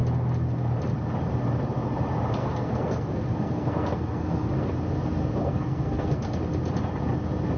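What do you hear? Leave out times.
Inside a JR Shikoku 2700 series diesel railcar running at speed: the underfloor diesel engine's steady drone mixed with wheel and rail noise.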